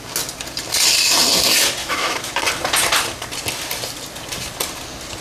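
Paper envelope torn open by hand: a rough rip lasting about a second, starting about half a second in, followed by several short, softer rustles of paper and a stiff card folder being handled.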